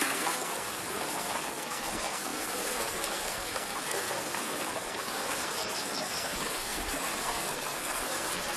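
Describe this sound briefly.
Stream water running steadily: an even, unbroken rush of flowing water.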